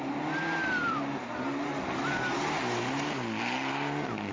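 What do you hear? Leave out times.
Mitsubishi Lancer Evolution rally car's turbocharged four-cylinder engine revving hard through a gravel corner, its pitch rising and falling with the throttle and gear changes.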